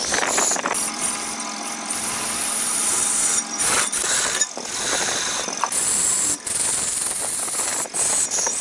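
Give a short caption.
A hand gouge cutting into a large log spinning on a big wood lathe: a continuous rough scraping hiss of shavings peeling off, broken by frequent short clicks and knocks as the tool bites.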